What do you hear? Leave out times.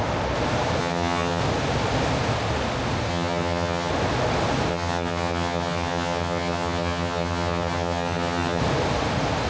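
Turbulent whitewater rushing below a dam, a steady hiss.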